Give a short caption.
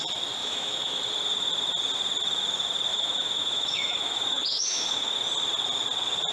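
Steady high-pitched drone of insects.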